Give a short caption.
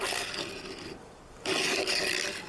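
Hot Wheels die-cast toy bus pushed and spun by hand across a flat board, its small wheels rolling and skidding in four short rushes of rolling noise with quieter gaps between.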